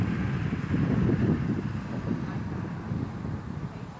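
Wind buffeting the camera microphone: a loud, uneven low rumble that cuts off near the end.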